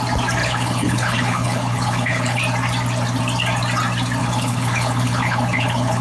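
Aquarium air stone bubbling, with a stream of small bubbles popping and dripping at the water surface over a steady low hum from the tank's equipment.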